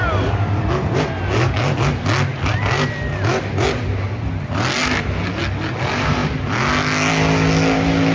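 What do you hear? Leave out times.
Grave Digger monster truck's engine revving hard, its pitch rising and falling with the throttle through jumps and landings.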